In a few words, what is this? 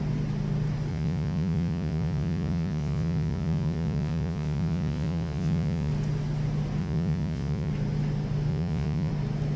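hum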